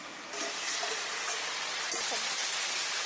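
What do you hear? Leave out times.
Duck and potato curry sizzling in a metal karahi over a wood fire as it is stirred with a spatula. The spatula scrapes through the pan and knocks against its side several times.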